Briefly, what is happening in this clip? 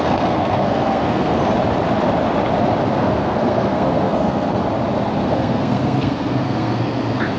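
Town-square street ambience with road traffic: a steady wash of noise.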